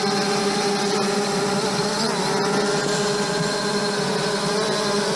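Ruko F11GIM2 quadcopter's brushless motors and propellers spinning at idle while it sits on the ground, armed before take-off: a steady, even hum with a low pitch and many overtones that wavers slightly about halfway.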